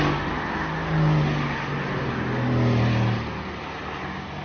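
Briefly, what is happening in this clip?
Mercedes-AMG cars passing one after another at speed, their engines pulling hard.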